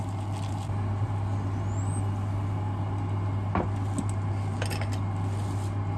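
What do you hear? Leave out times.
Kitchen knife cutting cooked carrot on a cutting board.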